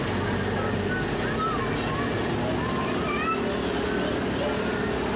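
Engine of an old Zoomobile tour tram running steadily as the tram drives slowly along, a low even hum.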